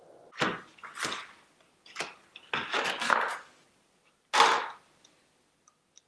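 Hand tools, pliers and screwdrivers, being picked up and set down on a wooden workbench: a series of sharp clacks and rattles, the loudest about four and a half seconds in, then a few faint ticks.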